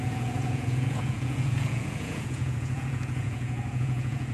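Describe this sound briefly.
Honda XRM 125 Fi's single-cylinder four-stroke engine idling steadily, fed through a newly fitted adjustable fuel pressure regulator that raises the stock pump's pressure.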